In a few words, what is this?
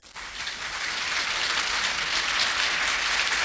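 applause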